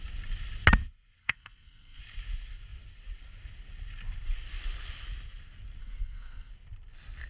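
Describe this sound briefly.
Wind rushing over the microphone and skis scraping over packed snow on a fast downhill ski run.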